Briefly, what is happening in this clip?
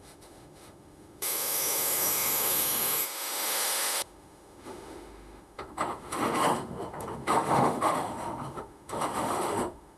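Metalworking tools on steel.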